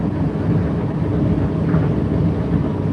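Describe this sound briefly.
Indesit IDC8T3 condenser tumble dryer running mid-cycle: a steady motor and fan hum as the drum turns, with a few faint scattered clicks.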